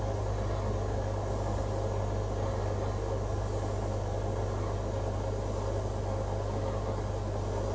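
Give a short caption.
Steady low hum of an aquarium's electric pump or filter motor, with a faint even hiss and no change in level.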